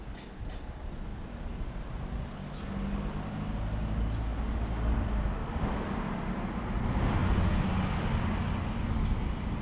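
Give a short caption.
Road traffic on a city street: motor vehicles passing with a low rumble that swells several times.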